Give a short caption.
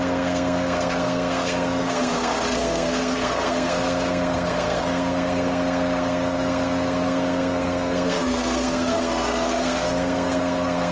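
Hecht 6642 petrol wood chipper-shredder running steadily at speed.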